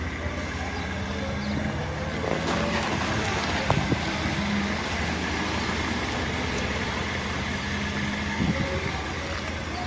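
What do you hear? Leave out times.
A car engine running with a steady low rumble, its pitch shifting slightly now and then.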